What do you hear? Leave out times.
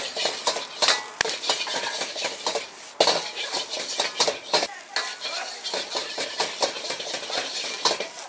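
Metal ladle scraping and clanging rapidly against a wok as fried rice is stir-fried, with frying sizzle underneath.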